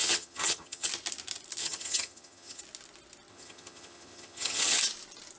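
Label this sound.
plastic bag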